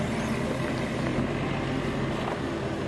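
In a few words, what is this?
vehicle engine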